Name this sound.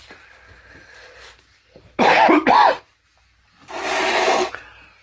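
cough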